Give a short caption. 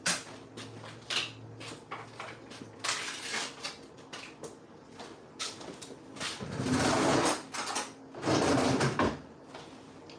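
Off-camera kitchen handling noises.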